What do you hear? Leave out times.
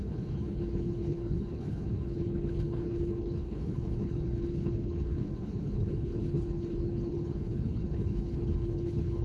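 Cabin noise of an Airbus A321 on the ground.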